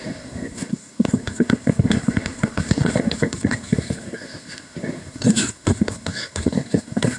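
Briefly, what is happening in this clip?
Someone writing by hand, faint.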